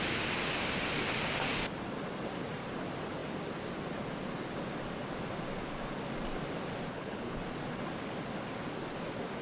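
Cucur fritters deep-frying in a pan of hot oil, a loud steady sizzle that cuts off suddenly about one and a half seconds in. After that, a quieter, even rushing noise runs on.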